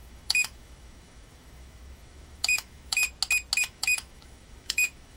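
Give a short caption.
Green 4D laser level beeping.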